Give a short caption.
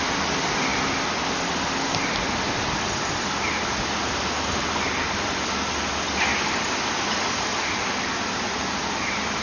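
Steady city road traffic: cars, taxis and trucks running along a busy multi-lane street.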